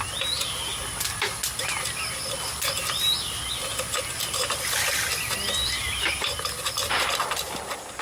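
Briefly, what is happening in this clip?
Clay pots clinking and knocking as they are set in place on a stone stove, with birds calling repeatedly in short curved notes.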